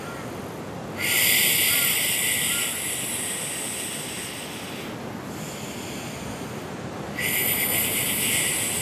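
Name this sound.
breathing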